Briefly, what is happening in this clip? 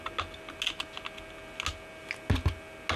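Pliers clicking and scraping against screw heads and a metal bracket in irregular clusters of sharp taps, breaking off hardened thread lock.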